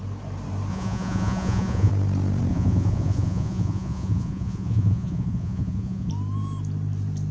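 A motor vehicle engine running steadily, a low hum that grows louder about half a second in and then holds. A short high chirp sounds near the end.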